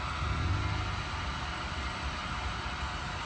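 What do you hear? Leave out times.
Steady hiss with a low hum underneath from compressed natural gas fuelling equipment running, with a thin high whine held on one note.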